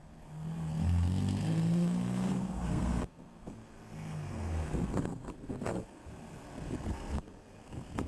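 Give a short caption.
Volkswagen Golf diesel engine running with no muffler, its straight-piped exhaust very loud as the car drives past.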